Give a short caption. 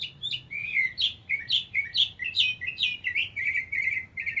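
Male mockingbird singing, which the owner takes for a lone male seeking a mate.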